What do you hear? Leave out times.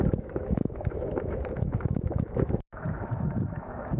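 Underwater sound picked up while snorkeling: a constant rush of water and bubbles with a steady high hiss.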